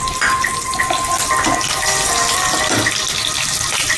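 Green chillies sizzling in hot oil with cumin in a kadhai, the tempering crackling, with a few sharp pops, the loudest about three seconds in.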